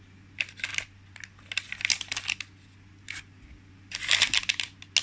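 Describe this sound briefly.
A spatula scraping and smoothing cake batter in a parchment-lined baking tin, with irregular scrapes, rustles of the baking paper and scattered light clicks.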